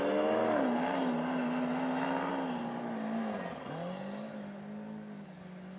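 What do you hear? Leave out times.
Turbocharged Yamaha Apex snowmobile engine revving hard on a steep hill climb.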